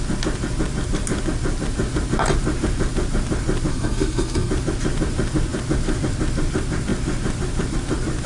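Steady low background hum, with faint handling of plastic toy body pieces and one sharp click about two seconds in.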